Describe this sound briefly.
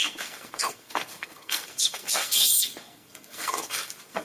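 Long-tailed macaques giving a run of short squeaks and squeals.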